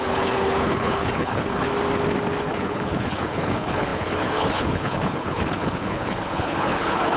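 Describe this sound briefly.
Leyland Olympian non-air-conditioned double-decker bus running at speed, heard from inside.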